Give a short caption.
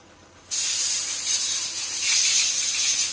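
Compressed air hissing from a workshop air blow gun in two long blasts.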